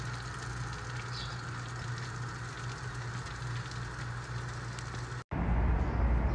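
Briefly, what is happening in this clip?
A steady hum.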